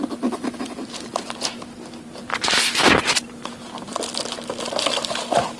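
Clear plastic wrapping crinkling as a glasses case is handled and lifted out of its cardboard box, with a few sharp knocks from the box. The loudest crinkle comes about two and a half seconds in.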